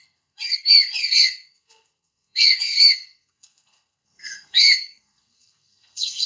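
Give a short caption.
Lories (Lorius parrots) screeching.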